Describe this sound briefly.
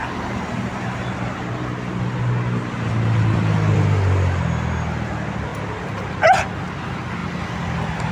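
Dog giving short yelping barks in quick bursts.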